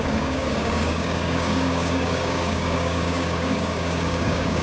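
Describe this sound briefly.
Massey Ferguson 1100 tractor's engine running steadily under heavy load, pulling a tractor hitched behind it as a brake.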